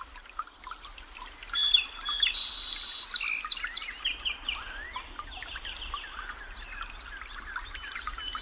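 Several birds chirping and calling, many short, quick chirps and sweeping notes overlapping, over a faint low background noise.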